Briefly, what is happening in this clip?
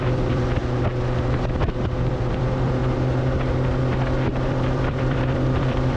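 Bass boat's outboard motor running steadily at speed across a lake, with wind rushing over the microphone and hull and water noise.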